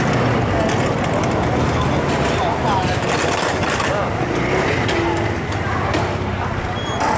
Fruits and vegetables wholesale market
Sony Hi-MD MZ-RH1 +Sony ECM-MS907